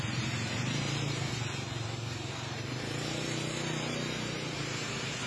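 A motor vehicle engine running close by, a steady low drone that is loudest about a second in and slowly eases off toward the end.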